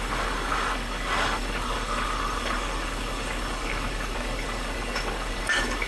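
Tuna kimchi stew bubbling at a steady boil in an earthenware ttukbaegi pot. A single sharp clink, like a spoon set down, about five and a half seconds in.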